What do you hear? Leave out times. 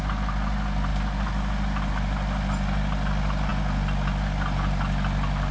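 Old tracked excavator's diesel engine running steadily with a low, even note.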